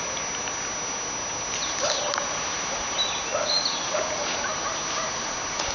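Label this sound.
outdoor ambience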